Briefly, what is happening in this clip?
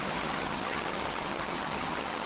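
Waterfall rushing and splashing over rocks: a steady, unbroken rush of white water.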